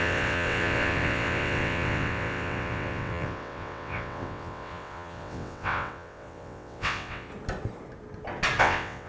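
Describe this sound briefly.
Bowl gouge cutting the inside of a spinning Bradford pear bowl on a wood lathe.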